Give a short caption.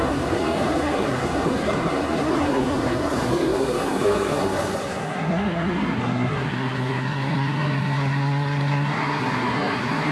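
Heavy truck engine running loud and steady.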